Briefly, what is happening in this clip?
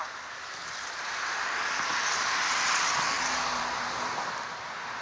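Domestic geese honking in a few short calls.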